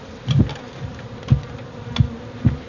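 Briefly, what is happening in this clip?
A swarm of African honey bees buzzing in a steady hum around the open comb. The bees are agitated and flying.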